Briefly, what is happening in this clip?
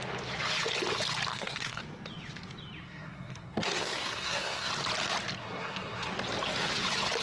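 Wet sand-cement lumps squeezed and crumbled by hand in a tub of water: sloshing and trickling as water and grit run off the pieces, with a few sharp splashes as chunks drop in.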